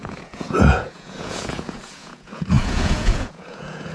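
A man's short grunts and heavy breaths while he works with his hands: one grunt about a second in and another breathy one near three seconds, with faint rustling between.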